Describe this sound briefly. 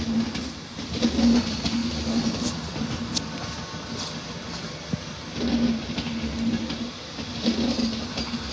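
Mark 4 passenger coaches rolling past on the adjacent track. Wheels and bogies make scattered sharp clicks over the rail, under a low hum that swells and fades several times.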